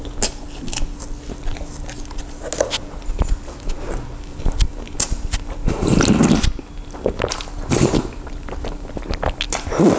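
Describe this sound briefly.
Close-miked eating of soft sponge cake.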